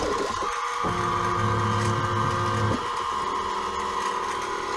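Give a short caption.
CNC mini mill running a center-drilling program: the spindle motor whines steadily while the axes step through their moves.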